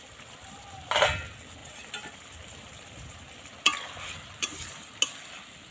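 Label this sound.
spatula stirring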